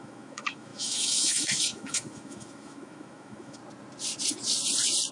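A cardboard LP record jacket rubbing and sliding against hands as it is turned over and back: two brief hissy rustles, one about half a second in and one about four seconds in, with a few light clicks.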